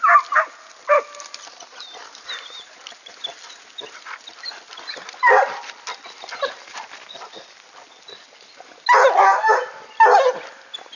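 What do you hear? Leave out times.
Hunting hounds baying as they trail a hare.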